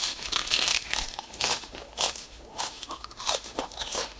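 Close-miked crunching and chewing of crispy lechon kawali (deep-fried pork belly): a run of short, irregular crunches as the crackling skin is bitten and chewed.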